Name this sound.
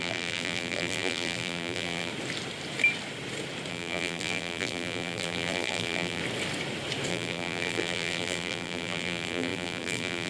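water buffalo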